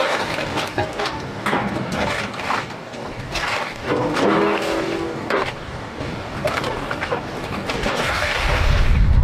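Water splashing and trickling, with a short pitched sound about halfway through and a low rumble coming in near the end.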